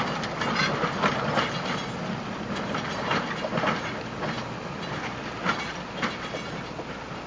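Replica Lafayette steam locomotive and its open double-deck coaches rolling away on the track, with irregular sharp clicks from the wheels over the rail joints, slowly fading as the train moves off.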